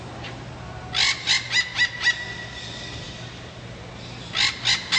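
Parrots squawking: a quick run of five harsh calls about a second in, then three more near the end.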